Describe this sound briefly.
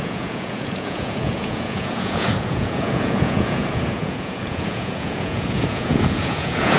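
Sea waves breaking against a seawall at spring high tide and overtopping onto the paved promenade, with wind on the microphone.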